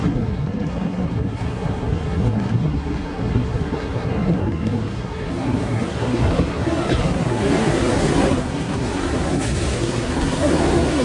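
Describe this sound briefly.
Open canal tour boat under way: its engine runs steadily with a low hum, with water rushing along the hull and wind buffeting the microphone.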